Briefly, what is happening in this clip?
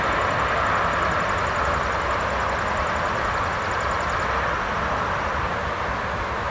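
Steady rumbling background noise with no speech.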